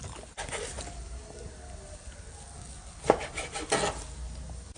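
Knife cutting through baked cassava cake on a cutting board: soft scraping and sawing of the blade through the cake, with two sharp knocks of the knife on the board past the middle.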